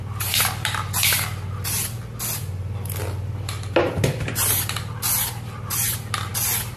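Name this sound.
spray can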